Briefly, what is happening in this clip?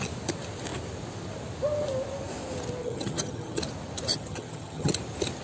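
Fingers scraping and pulling loose soil and dry leaf litter away from a serut tree's root, making a scatter of irregular small crackles and ticks.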